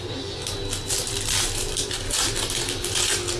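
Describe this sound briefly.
Trading cards being handled by hand: flipped, slid and tapped onto a stack, making a run of light clicks and snaps.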